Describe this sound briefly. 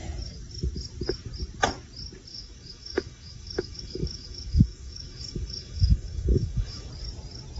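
Footsteps and knocks on wooden floorboards and deck boards.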